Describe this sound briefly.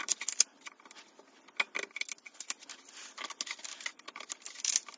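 Weeding hook picking and peeling cut heat-transfer vinyl from its clear plastic carrier sheet: a faint, irregular run of small clicks, scratches and crinkles as the waste pieces are lifted off.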